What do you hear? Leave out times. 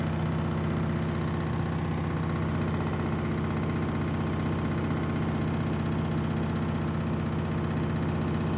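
Candy washing machine in its final spin, the drum and motor turning at a steady speed: an even hum with a thin high whine that neither rises nor falls.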